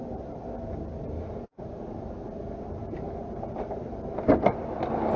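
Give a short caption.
Mercedes-Benz Actros 480 truck's diesel engine running steadily at low speed.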